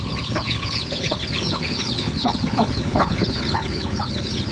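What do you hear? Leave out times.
Chicks peeping continuously, a dense stream of short, high, falling cheeps, with a hen clucking now and then beneath them as she scratches up food for the brood.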